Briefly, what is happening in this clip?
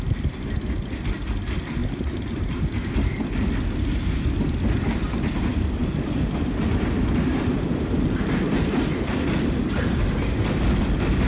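Trains moving through a station.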